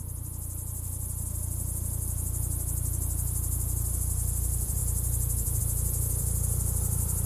*Binaural - best listening with headphones.
This recording chronicles sounds of nature typical of summer nights juxtaposed against anthrophony. Sounds in the left and right channels exhibit acoustic energies and rhythmical textures.
In the sound: Crickets, soft winds, car engine, wings and voice of an unknown bird.
Gear: Soundman OKM with XLR and Adapter, ZOOM F4 Field Recorder.